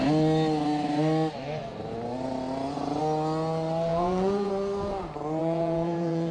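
Motocross dirt bike engines revving hard at high rpm. The pitch holds, drops briefly, climbs slowly, drops again about five seconds in, then holds, as the throttle and gears change.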